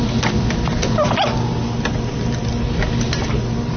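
Steady electrical hum of bench equipment, with a few light clicks of tools being handled in the first second and a half and a brief gliding squeak a little over a second in.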